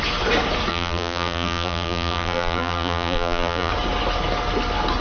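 Fuel pouring from a plastic jug through a flexible spout into a motorcycle's metal gas tank: a steady flow with small irregular glugs, as the tank is filled nearly to the top for winter storage.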